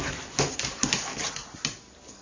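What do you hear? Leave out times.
Golden retrievers moving about close up, one wearing a plastic cone: a run of sharp clicks and knocks from claws on a tile floor and the cone bumping.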